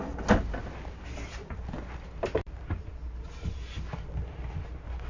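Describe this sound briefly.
Cabin locker doors and a stowage-bin lid being opened and closed by hand: a series of clicks and knocks from latches and hinges.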